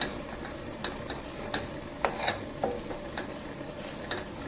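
Metal ladle scraping and clinking against a metal kadhai as khoya (mawa) is stirred and roasted on a slow flame, starting to turn golden. About seven sharp clicks, irregularly spaced, over a faint steady hiss.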